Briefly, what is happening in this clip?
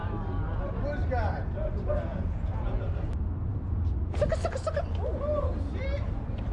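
Passers-by talking, with a steady low rumble of street traffic beneath the voices.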